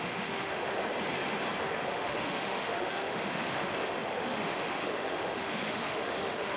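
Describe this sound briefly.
Freight train cars rolling past close by: a steady, loud rumble of steel wheels on rail, with repeated clicks as the wheels cross rail joints.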